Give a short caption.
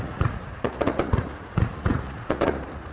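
Fireworks barrage.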